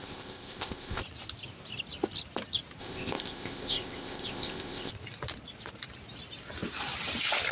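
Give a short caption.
Dry fallen leaves and twigs rustling and crackling as they are brushed and handled, with scattered sharp clicks.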